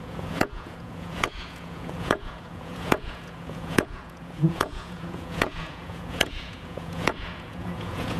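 Hatchet chopping a freshly cut green hazel limb laid on a tree-stump chopping block: about ten sharp, evenly spaced strikes, a little more than one a second.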